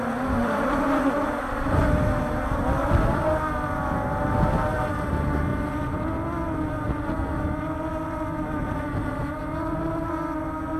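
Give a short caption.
Multirotor drone's electric motors and propellers whining as it flies, a stack of tones that waver up and down in pitch as the motors change speed, with wind rumbling on the microphone.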